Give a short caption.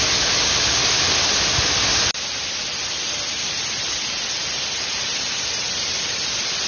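Waterfall rushing over rock, a steady even hiss of falling water.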